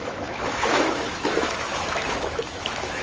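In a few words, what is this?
water splashing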